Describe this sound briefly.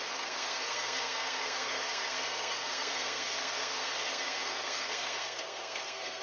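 Horizontal metal-cutting bandsaw running, its blade cutting steadily through a round aluminium bar: a continuous hiss over a low steady hum.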